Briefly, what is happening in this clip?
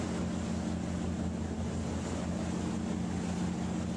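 Boat engine running steadily under way, with a constant hiss of wind on the microphone and water rushing past the hull.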